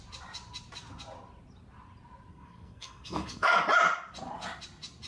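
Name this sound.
dog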